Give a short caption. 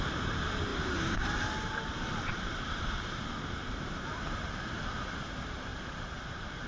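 Surf churning and washing over a rocky shore: a steady hiss of broken water, with a few sharp knocks.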